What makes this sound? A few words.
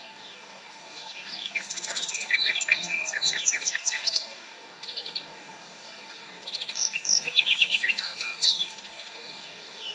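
nightingale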